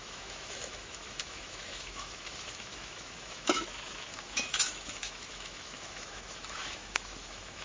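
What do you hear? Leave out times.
Pot of water spinach soup boiling, a steady bubbling hiss, with scattered sharp clinks of a ladle against the pot as the soup is served out.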